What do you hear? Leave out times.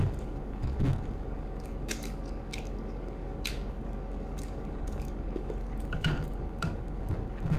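Close-miked wet, squishy sounds of soft ripe plantain being squeezed apart by gloved fingers and scooped through fish stew, with scattered sharp clicks and smacks from the spoon and bowl and from eating.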